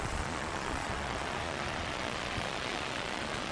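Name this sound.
ambient noise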